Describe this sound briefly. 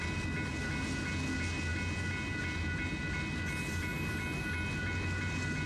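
A freight train's cars rolling steadily through a grade crossing, wheels rumbling and clacking on the rails, while the crossing warning bell rings continuously.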